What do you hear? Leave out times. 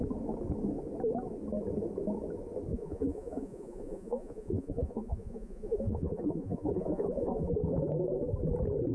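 Scuba diver's breathing picked up underwater by the camera: a continuous low rumble and gurgle of exhaled bubbles from the regulator, with a few short hisses of inhalation.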